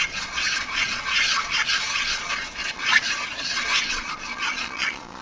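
Wooden spatula stirring a thin sweet-and-sour sauce in a nonstick wok: faint, irregular scraping and rubbing strokes against the pan as the sauce heats to thicken.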